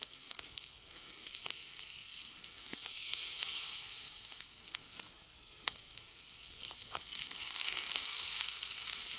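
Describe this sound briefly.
Eggplant slices sizzling in a small frying pan held over an open wood fire, with many sharp pops and crackles.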